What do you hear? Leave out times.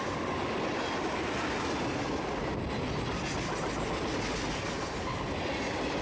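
CSX diesel freight train approaching, its rumble growing steadily louder.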